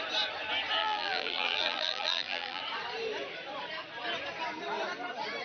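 Dense crowd chatter: many voices talking and calling out over one another at once.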